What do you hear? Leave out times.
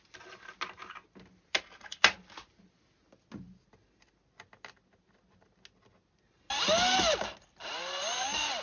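A cordless drill-driver works the screws of a small space heater's plastic base.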